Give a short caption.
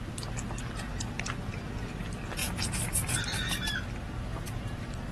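Close-up eating sounds: many short wet clicks and smacks of chewing, with the crackle of boiled shrimp being peeled by hand.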